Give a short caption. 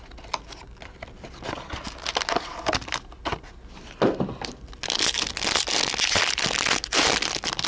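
A small cardboard trading-card box being handled and opened, with scattered light clicks and taps.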